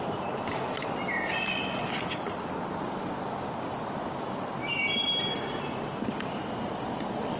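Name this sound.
insects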